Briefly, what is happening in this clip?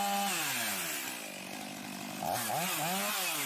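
STIHL MS 500i fuel-injected two-stroke chainsaw cutting into a dry pine trunk.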